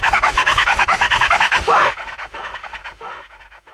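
The end of a hip hop backing track: a rapidly repeated, chopped pitched sound, about ten pulses a second for two seconds. Then the bass drops out and the pulses echo on, fading away to nothing.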